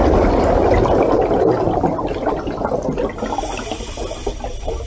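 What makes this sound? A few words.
water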